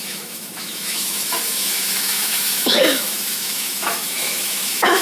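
Meat sizzling in a frying pan, a steady hiss. A sharp clatter about two and a half seconds in is the loudest sound, and two shorter ones come near the end.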